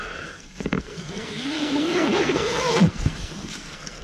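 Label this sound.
zipper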